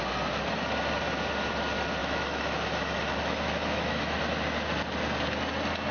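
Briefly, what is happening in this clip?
Tractor-driven PTO stump grinder's spinning cutter chewing into a tree stump, with the tractor engine running steadily under load.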